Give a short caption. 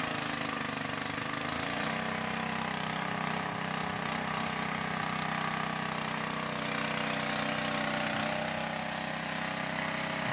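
Small air-cooled engine driving a floating fish-feed pellet extruder, running steadily with a rattling drone.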